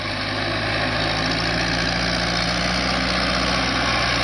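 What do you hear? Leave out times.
Farm tractors working in the field, their diesel engines running steadily while pulling implements. The sound comes in three short stretches.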